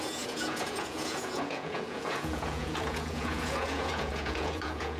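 Tracked excavator's bucket scraping through and tipping broken rock, with many sharp clinks and clatters of stones. The excavator's engine runs underneath, and a steady low engine hum comes up about halfway through.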